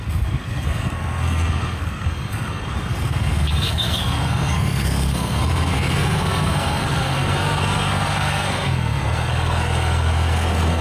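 Tracked rice-hauling carrier and rice combine harvester driving over a field edge, their engines running steadily and growing louder as the carrier comes closer. A brief high beep sounds about three and a half seconds in.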